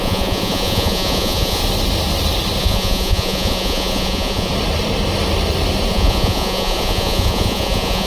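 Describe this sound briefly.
Automatic car wash running: a steady, unbroken rush of spraying water and machinery.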